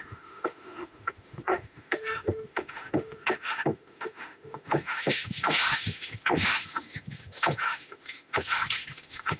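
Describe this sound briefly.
Kitchen knife chopping manzano chiles on a wooden cutting board: irregular clusters of sharp knocks as the blade hits the wood.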